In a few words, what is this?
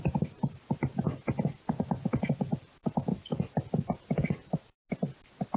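stylus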